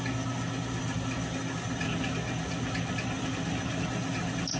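Small milling machine running steadily while an end mill takes light cuts in a metal crankcase half, the table fed by hand. A few sharp high-pitched ticks come near the end.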